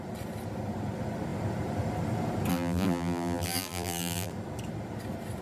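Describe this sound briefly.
Cordless rivet gun at work on a steel plate: short whirring pulls that end in a snap, a couple of times.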